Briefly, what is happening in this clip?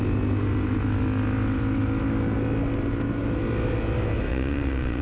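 Honda CRF250L's single-cylinder four-stroke engine running steadily at idle.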